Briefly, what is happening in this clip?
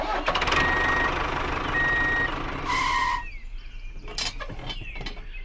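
Steady tractor-engine running sound as the toy tractor drives.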